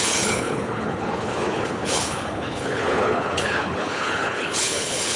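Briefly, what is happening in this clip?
Double-stack intermodal container well cars rolling past, a steady noise of steel wheels on rail.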